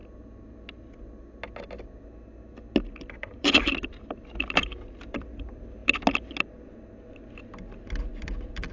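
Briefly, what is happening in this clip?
Barn owls in a nest box giving a dozen or so short, raspy hissing calls at irregular intervals. Many sharp clicks and scratches from the owls moving right against the microphone come between them.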